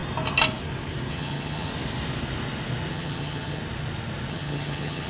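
Hot-air rework station blowing with a steady hiss while heating a circuit board during chip removal, with one brief sharp click under half a second in.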